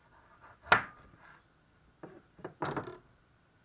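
Chef's knife slicing lengthwise through a raw carrot on a plastic cutting board. There is a sharp knock about a second in as the blade comes down onto the board, then a few softer crunching and scraping sounds of the knife working through the carrot.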